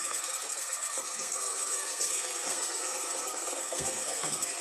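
Steady hiss of chicken cooking in a stainless steel pot, stirred with a wooden spoon, with a soft knock of the spoon against the pot at the start and another about four seconds in.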